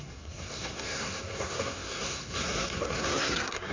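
Plastic sheeting and heavy paper wrapping rustling and crinkling as they are pulled off a crate engine, loudest about two and a half seconds in.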